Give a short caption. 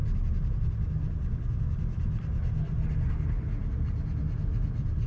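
Colored pencil scratching on paper as a wedge is outlined and shaded in, over a steady low rumble.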